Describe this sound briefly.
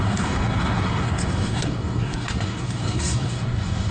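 A handful of sharp clicks and knocks as the homemade PVC-and-iron-rod rod holder is handled and turned, over a steady low rumble.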